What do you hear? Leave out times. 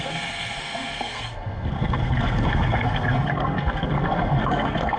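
Scuba diver breathing through a regulator underwater: short hissing inhales alternating with longer bouts of exhaled bubbles, about four breaths.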